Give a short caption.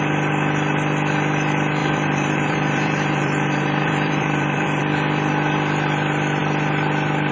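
Steady electric hum of an aquarium pump, one unchanging pitch with many overtones.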